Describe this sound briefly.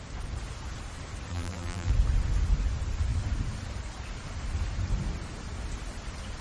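Steady rain falling, an even hiss.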